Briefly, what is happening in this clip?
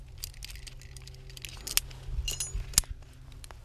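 Carabiners and other metal rappelling hardware on a climbing harness clinking and jangling, a scatter of sharp metallic clicks, some ringing briefly, as the cow's tail is unclipped and the rappel begins.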